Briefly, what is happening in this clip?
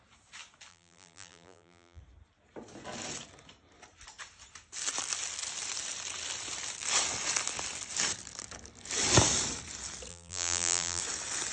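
Plastic bags of diapers crinkling and thumping as they are loaded into a trash compactor.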